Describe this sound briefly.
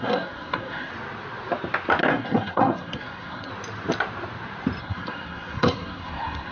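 Scattered clicks and knocks of hands handling the metal control box, wiring and capacitor of an opened window-type air conditioner.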